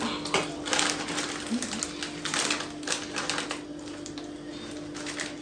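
Irregular crunching and crackling as cheese curls are chewed and hands rummage in their plastic snack bags, thinning out in the middle and picking up again near the end. A faint steady hum runs underneath.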